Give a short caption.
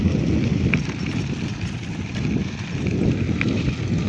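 Bicycles rolling over a gravel dirt road.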